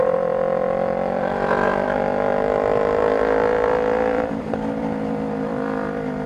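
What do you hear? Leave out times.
Kawasaki Ninja 250R parallel-twin engine heard from on the bike while riding.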